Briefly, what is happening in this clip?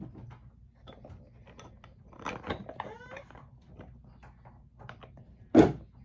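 Wooden pieces of a Melissa & Doug toy tool kit clicking and knocking against each other as they are handled and fitted onto the wooden tool box.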